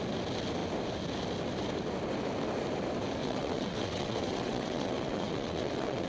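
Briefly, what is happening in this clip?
Steady wind rush over a helmet-mounted camera at road speed, with the 2007 Kawasaki Ninja 250's parallel-twin engine running underneath at a steady cruise.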